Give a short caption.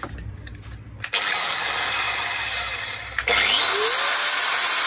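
Metabo MFE40 wall chaser's electric motor test-run on the bench with its gear head opened.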